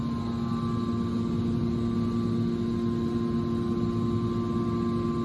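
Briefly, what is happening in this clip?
Hydraulic power unit of a scrap metal baler running: the electric motor and hydraulic pump give a steady hum with several held pitches.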